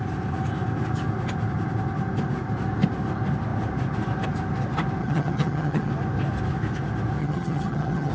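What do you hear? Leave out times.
Steady mechanical drone of workshop machinery with a constant hum, overlaid with frequent light clicks and taps of lead battery grids being stacked and trimmed by hand.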